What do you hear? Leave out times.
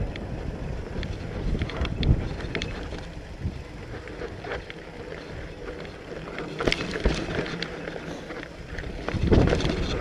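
Mountain bike descending a dry dirt and rock trail: wind buffeting the microphone over a steady rumble of tyres on the ground.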